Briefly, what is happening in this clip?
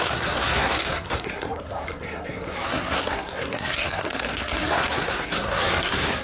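A clear plastic packaging bag rustling and crinkling unevenly as a wig is handled and drawn out of it.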